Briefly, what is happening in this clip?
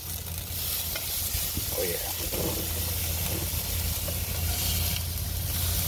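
Blackfin tuna fillets sizzling steadily in a hot oiled non-stick frying pan on a gas grill, searing on the outside.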